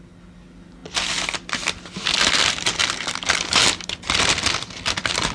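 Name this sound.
paper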